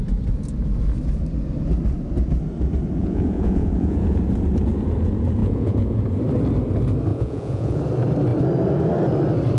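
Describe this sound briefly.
Steady low rumble of tyre and road noise inside a Tesla's cabin, driving over a rough, snow-covered road.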